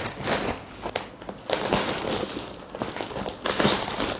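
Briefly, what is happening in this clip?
White packaging wrap around a large parcel being cut and torn open by hand: a continuous crinkling, crackling rustle with many short crackles.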